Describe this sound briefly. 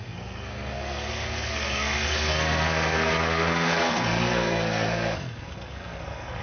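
Aprilia RXV V-twin motorcycle engine revving under hard acceleration on ice.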